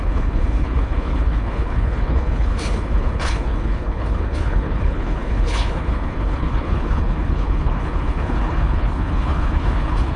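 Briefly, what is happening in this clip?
Steady low rumble of urban traffic.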